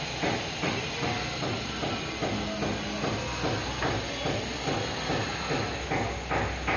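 Repeated knocks on a building site, evenly spaced at about two and a half a second, with the last few louder, over a constant hiss.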